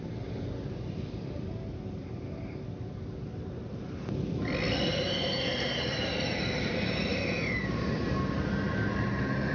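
Motorcycle and car engines idling in traffic at a red light, with steady road noise. About halfway through it gets louder as a sound with several steady pitches joins in, one pitch rising, holding and then falling.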